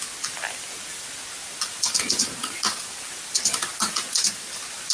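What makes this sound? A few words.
computer keyboard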